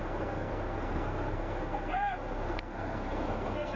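Semi-truck diesel engine running at low speed, a steady low drone heard from inside the cab. A brief voice sound breaks in about one and a half seconds in.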